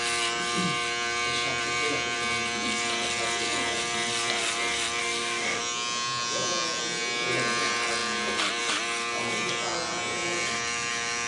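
Electric beard trimmer running with a steady buzz.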